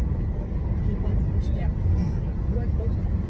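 Steady low road and tyre rumble inside the cabin of a moving Tesla Model 3 Performance; the electric drive itself is nearly silent, so the rumble is road noise.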